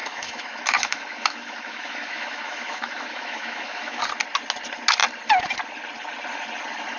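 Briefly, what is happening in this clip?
Sharp clicks and short light rattles from close handling, over a steady hiss.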